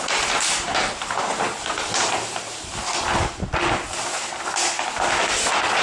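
Large paper plan sheets rustling and crinkling as they are unrolled and smoothed flat by hand, with sharper crackles every second or so.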